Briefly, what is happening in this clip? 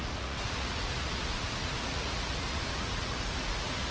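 Chitrakote Falls in heavy flow: a loud, steady rush of muddy water pouring over a wide rock ledge.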